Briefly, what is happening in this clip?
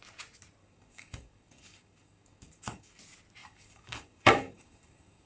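Soft taps and knocks of a tarot deck being cut into piles, set down and gathered back up on a tabletop.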